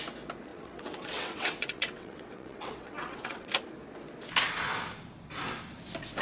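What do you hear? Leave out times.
Irregular clicks and knocks from working a T-handle Allen wrench on the screws of a printer's plastic side panel.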